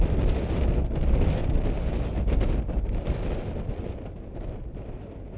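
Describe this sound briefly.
Heavy wind buffeting on the microphone of a camera mounted outside a car at track speed, rumbling and gusty over road noise.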